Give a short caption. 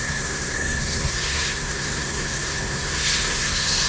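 Gravity-feed airbrush spraying primer in light, speckled coats.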